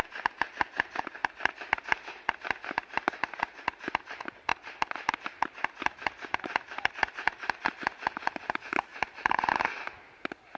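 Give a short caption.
A category 4 firework cake firing.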